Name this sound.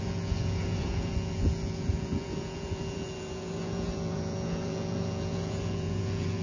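motor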